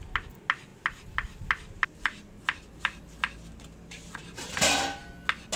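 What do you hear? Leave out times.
A kitchen knife slicing a cucumber on a wooden chopping board.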